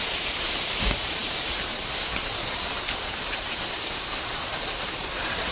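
A small kindling fire of birch bark and dry twigs, just lit with a match, catching over a steady hiss, with a few faint crackles and a soft thump about half a second in.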